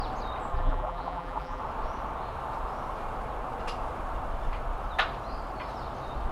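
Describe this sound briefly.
Evening outdoor ambience: small birds chirping faintly over a steady background hum.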